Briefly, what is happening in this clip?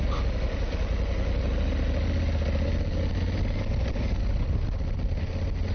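Honda CRF1100L Africa Twin's parallel-twin engine running steadily as the motorcycle is ridden at low speed.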